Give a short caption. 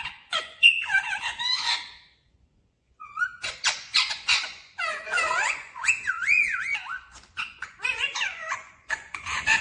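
Rose-ringed parakeets chattering in quick, high-pitched squeaky calls that bend up and down in pitch.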